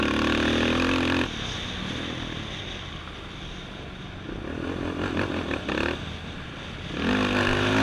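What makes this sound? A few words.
race engine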